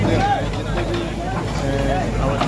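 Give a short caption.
A Caterpillar backhoe loader's diesel engine running with a steady low hum, under people's voices.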